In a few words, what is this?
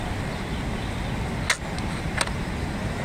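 ambient noise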